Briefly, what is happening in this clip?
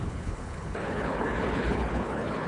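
Streamlined cab-unit diesel locomotive running steadily on its approach, with a low rumble under it.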